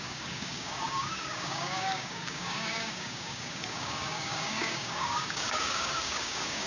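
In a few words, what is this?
rooster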